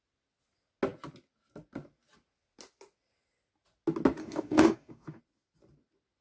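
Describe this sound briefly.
Plastic food storage containers set down and shifted about in a wooden drawer.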